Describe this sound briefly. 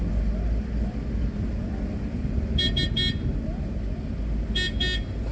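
Low steady rumble of a car and traffic, with a vehicle horn tooting in short beeps.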